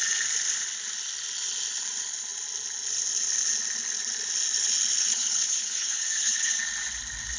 Sound effects > Natural elements and explosions
Enhanced: 467285 xfixy8 water-freezing
Enhancement and/or distortion of 467285. Used for a story to indicate freezing air.